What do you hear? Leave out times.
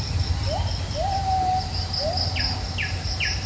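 Tropical forest ambience: insects trilling in short repeated pulses, with scattered short rising bird calls.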